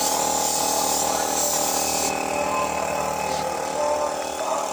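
Gravity-feed air spray gun hissing as it sprays paint, stopping sharply about two seconds in, over a steady motor hum that runs throughout.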